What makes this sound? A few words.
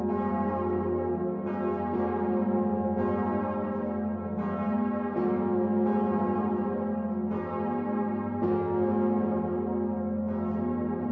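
church bells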